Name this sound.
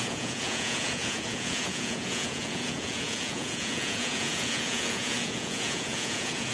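freight train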